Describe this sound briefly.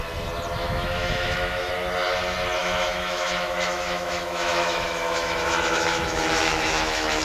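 Twin four-stroke ASP model engines of a radio-controlled P-38 Lightning in flight, a steady buzzing drone.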